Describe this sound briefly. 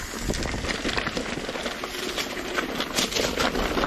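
Mountain bike rolling down a rocky dirt trail: tyres crunching over dirt and stones, with quick knocks and rattles from the bike over the bumps and a low wind rumble on the microphone.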